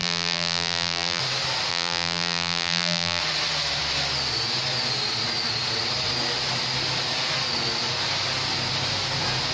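Steady, loud hissing noise with a low hum beneath it, holding level without a break.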